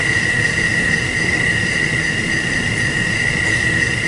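A faint, steady high-pitched whine that holds one pitch without pulsing, over a low background hiss.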